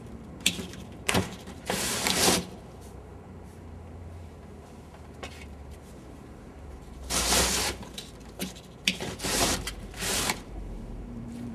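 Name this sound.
catapult mechanism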